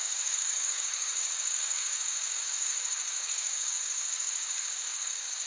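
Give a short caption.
Insects giving a steady, high-pitched trill.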